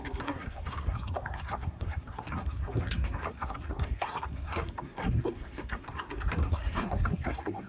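Wind buffeting the microphone with small waves lapping and slapping against the hull of a small metal jon boat, giving a low steady rumble and irregular knocks.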